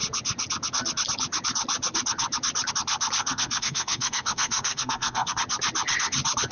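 Felt-tip marker scrubbed rapidly back and forth on paper, about eight strokes a second: colouring hard and fast. A short steady tone comes in near the end.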